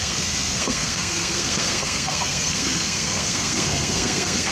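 Steady outdoor background hiss with a few faint, short sounds scattered through it.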